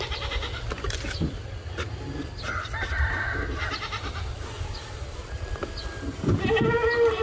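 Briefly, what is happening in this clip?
Farm animals calling.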